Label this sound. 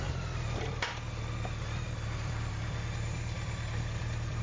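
motorcycle engine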